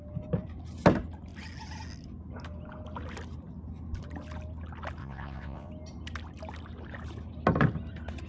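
Kayak paddle strokes through calm water, with dripping and trickling off the blades. A few sharp knocks are heard, the loudest about a second in and near the end.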